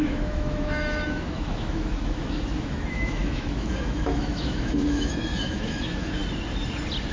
flagpoles in the wind
in front of the croatia radio and television building, part of the EBU sound workshop